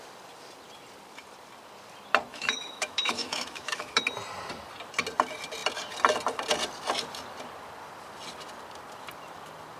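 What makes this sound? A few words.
brake parts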